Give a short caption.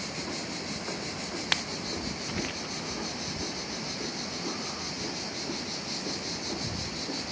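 A steady chorus of insects buzzing high and continuously, with a faint fast pulse and a faint low rumble underneath.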